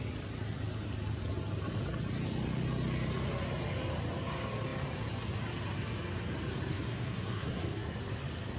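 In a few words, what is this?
road traffic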